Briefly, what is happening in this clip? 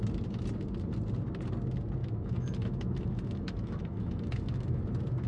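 Scattered raindrops ticking on a car's windshield over the steady low rumble of the vehicle, heard from inside the cabin.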